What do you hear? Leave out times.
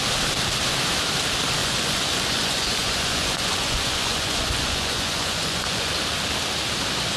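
Steady hiss of light rain falling.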